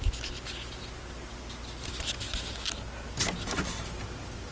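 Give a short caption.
Small metal bell on a motorized Hallmark Keepsake trolley ornament jingling in short bursts, amid light clicking and rattling from its mechanism.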